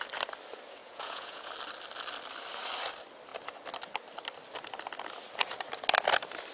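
Foil-lined Mountain House freeze-dried meal pouch crinkling and crackling as it is handled and its dry contents are tipped into a pot, with a longer rustling stretch between about one and two and a half seconds in.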